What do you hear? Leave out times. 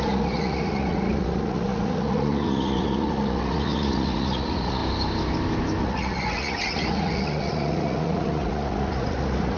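Go-kart engine running hard through a lap, its revs dropping and climbing again several times as it slows for corners and accelerates out.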